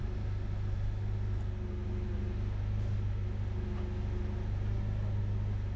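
Forklift engine idling steadily with a low, even hum, while the saildrive hangs from it, with a few light clicks over the top.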